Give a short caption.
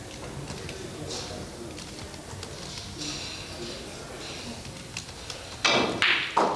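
Pool shot on a 9-ball table.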